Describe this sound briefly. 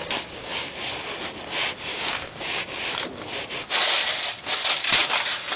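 Knife blade shaving thin curls off a split wooden kindling stick to make a feather stick: a run of repeated short scraping strokes.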